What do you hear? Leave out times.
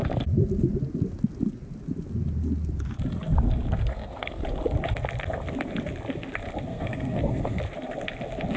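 Muffled underwater water noise picked up by a submerged camera: a low rumbling and sloshing of moving water, with a thin hiss that switches abruptly on and off a few times.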